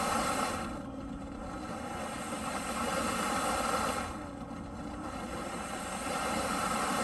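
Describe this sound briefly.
Eureka PowerSpeed vacuum cleaner's motor running with an airy whine that surges in a regular cycle.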